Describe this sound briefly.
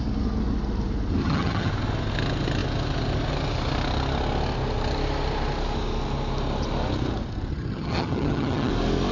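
ATV engine, the Can-Am Renegade 1000 XXC's V-twin, running and revving on the move, its pitch rising and falling with the throttle.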